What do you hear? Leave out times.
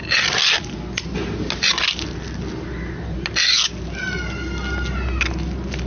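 Spoon scraping wild arum and shrimp paste across a stone grinding slab in several short strokes.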